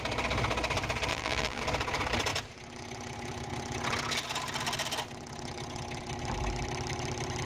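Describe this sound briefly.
WEN scroll saw running and cutting a piece of wood at an angle on its tilted table, the blade's rapid up-and-down chatter.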